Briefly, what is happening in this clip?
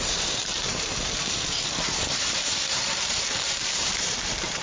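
Meat frying in a pan over a campfire: a steady sizzling hiss that swells in two long spells.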